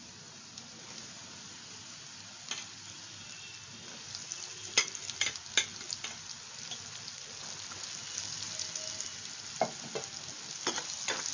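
Arrowroot-coated soya chunks deep-frying in hot oil in an iron wok: a steady faint sizzle with scattered sharp pops and clicks, getting louder in the last few seconds.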